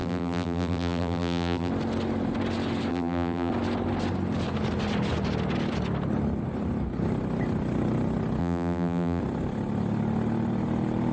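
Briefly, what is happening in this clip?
Racing kart engine heard from a microphone on the kart, running hard through a lap.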